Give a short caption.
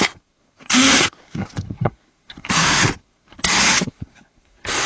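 Cordless drill boring pilot holes into wooden door boards.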